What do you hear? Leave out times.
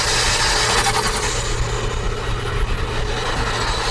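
Turbocharged Toyota Avanza at highway speed, heard from inside the cabin: engine, road and wind noise with a steady low drone.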